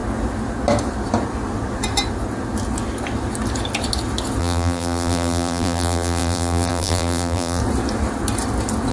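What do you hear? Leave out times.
Wire whisk stirring a dry flour mix in a glass bowl.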